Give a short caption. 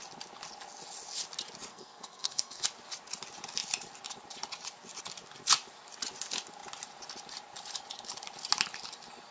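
Stiff plastic blister packaging crackling and clicking in irregular bursts as it is pulled apart by hand, along with a paper lid being peeled off a small plastic slime cup.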